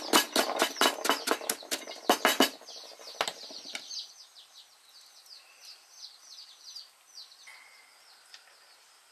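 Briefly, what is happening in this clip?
Wooden pestle pounding in a small mortar.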